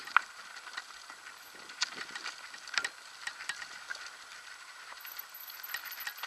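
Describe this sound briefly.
Mountain bike rattling down a rocky dirt singletrack: irregular knocks and clatter from the chain and frame as the tyres run over loose stones.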